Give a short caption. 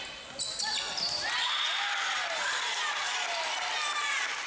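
Volleyball match sounds in a gymnasium: the ball struck and bouncing on the hardwood floor, with players calling out and spectators cheering, echoing in the hall.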